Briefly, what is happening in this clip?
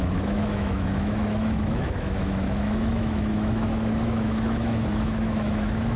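All-terrain vehicle engine running steadily under way, its note holding with only small shifts in speed.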